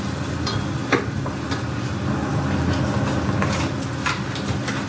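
Diced onion and garlic sizzling gently in melted butter in a stainless steel stockpot, with a few short pops and taps of a wooden spoon, over a steady low hum.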